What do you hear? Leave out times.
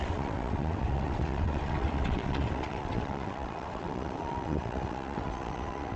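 Alco diesel locomotives, C424 No. 2409 among them, rolling past at the head of a freight train: a steady low engine rumble, wheels clicking over rail joints, and now and then a faint, thin, high wheel squeal.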